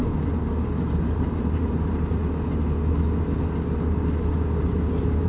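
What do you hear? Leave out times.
Airbus A320 cabin noise at a window seat over the wing: a steady rumble of the engines and airflow.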